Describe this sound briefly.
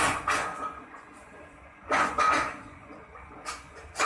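Powered paper guillotine cutter slicing through a stack of printed visiting cards.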